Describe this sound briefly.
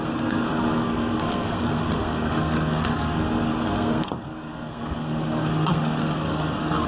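Scattered small clicks and light scraping of a test-light probe and small screwdriver prying at a melted fuse holder on a car amplifier's circuit board, over steady background noise.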